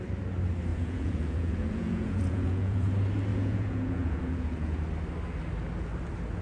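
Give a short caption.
Steady low hum and road noise of a car rolling slowly, heard from inside the car.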